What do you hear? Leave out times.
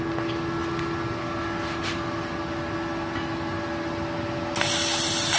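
TIG welding arc from a MultiPro TIG 200A-SA inverter welder running at about 58 amps. A steady hum comes first.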